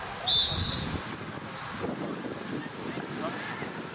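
One short referee's whistle blast about half a second in, over wind buffeting the microphone and faint shouts from players on the pitch.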